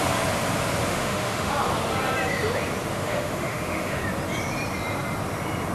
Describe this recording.
recorded june 22nd, 2008, around 10 p. m. project: "hasenbrot - a private sound diary"